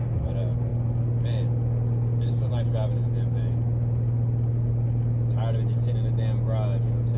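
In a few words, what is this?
car engine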